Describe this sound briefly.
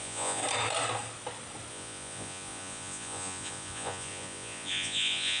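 Butter melting and sizzling faintly in a small pan over a gas flame.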